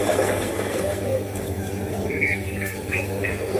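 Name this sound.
bird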